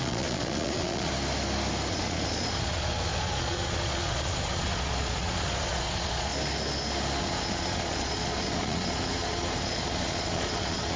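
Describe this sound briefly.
Steady mechanical running noise with a low hum, like machinery or a power tool running without a break.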